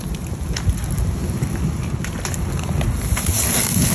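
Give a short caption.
Red oak chunk-wood fire crackling under a wire-mesh grill with food sizzling on the grate, sharp pops now and then over a low steady rumble.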